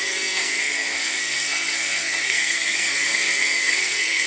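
Three-channel micro RC helicopter in flight: the steady high-pitched whine of its small electric motors and the whir of its coaxial rotors, getting a little louder about three seconds in as it comes close.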